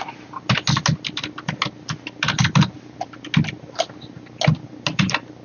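Computer keyboard typing: short runs of keystrokes with pauses between them.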